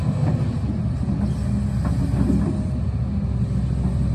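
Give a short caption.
Hidromek 310 tracked excavator's diesel engine running steadily under load as it digs, a constant low rumble with a few brief knocks.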